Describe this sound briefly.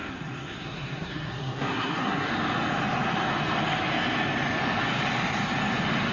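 Aircraft engine running steadily, with a thin high whine over a broad rush of noise.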